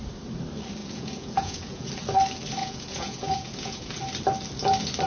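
Garlic frying in olive oil in a pot, sizzling, while a metal utensil stirs it and clinks against the pan again and again. The sizzle builds about a second in.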